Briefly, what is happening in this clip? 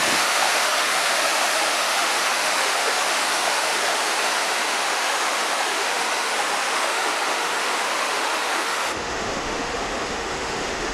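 Flowing river water, a steady rushing noise.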